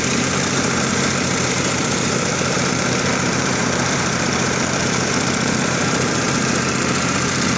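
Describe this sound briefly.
Tractor engine running steadily under load as it drives a chaff cutter chopping pearl millet stalks into fodder.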